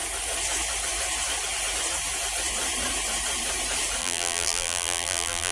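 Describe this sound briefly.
KitchenAid tilt-head stand mixer running steadily, its wire whip creaming sugar and soft margarine in a steel bowl until fluffy, with an even motor hum.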